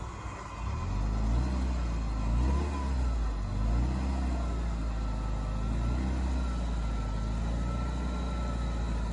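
Diesel engine of an off-road Nissan Patrol, fitted with a BMW M57 straight-six, running under load as the truck works through a rut with one wheel badly placed. The revs rise and fall several times in the first half, then hold steadier.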